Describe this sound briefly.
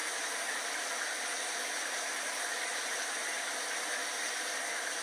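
A running shower: a steady, even rush of spraying water that does not change.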